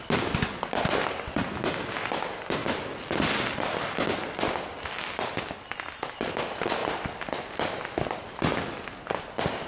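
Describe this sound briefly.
Fireworks display: aerial shells launching and bursting in a fast, irregular series of bangs and pops, with a few longer hissing stretches among them.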